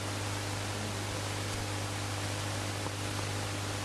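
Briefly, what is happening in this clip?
Steady, even hiss with a low hum underneath, the noise of an open sound system or recording chain with no one talking.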